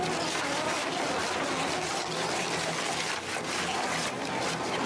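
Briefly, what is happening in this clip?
Two-shaft tyre shredder's toothed cutter discs tearing whole car tyres apart: a loud, unbroken machine din full of sharp cracks and crunches as the rubber is ripped.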